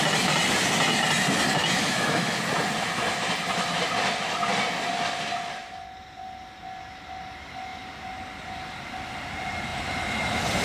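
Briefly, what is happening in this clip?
Container freight train carrying 31-foot containers rushing past close by, its wheels clattering over rail joints, with a level-crossing warning bell ringing.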